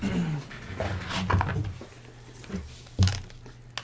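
Hard plastic card holders being handled and set down on a table: a few light clicks and knocks, the loudest a knock with a low thump about three seconds in. A faint murmured voice comes near the start.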